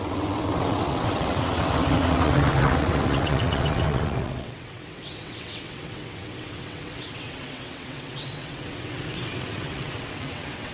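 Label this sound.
pickup truck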